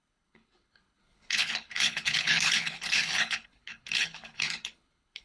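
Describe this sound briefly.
Small plastic dolls and their soft plastic clip-on dresses handled in the hands, in bursts of rapid clicking, rattling and scraping with pauses between.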